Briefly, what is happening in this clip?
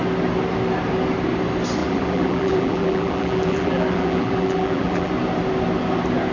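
Industrial robot arm's servo motors humming steadily as the arm moves slowly through its program step by step, with a few light clicks.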